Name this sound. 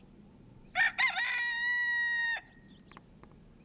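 rooster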